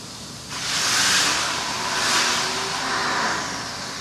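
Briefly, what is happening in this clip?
Pressure washer spraying in three long bursts: the hiss of the high-pressure jet over a steady hum from the pump, stopping between bursts.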